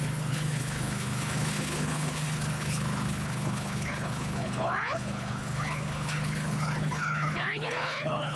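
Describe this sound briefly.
Riding lawn tractor's small engine running steadily while it tows a cart.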